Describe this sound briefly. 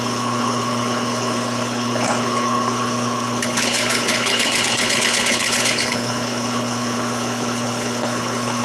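Sewing machine stitching fabric in short runs.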